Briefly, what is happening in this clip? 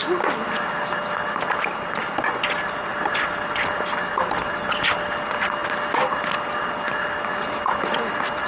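Tennis rally on a hard court.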